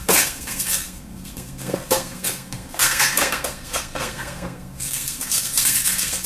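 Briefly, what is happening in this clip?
Hands opening a box of 2017-18 Upper Deck Ice hockey cards and handling its packs: short scrapes and clicks of cardboard and packaging.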